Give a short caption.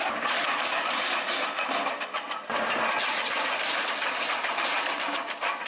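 REMET RP-200 PTO-driven drum chipper running off a tractor while it chips branches: a loud, continuous crackling and grinding of wood being cut, over the steady running of the tractor engine.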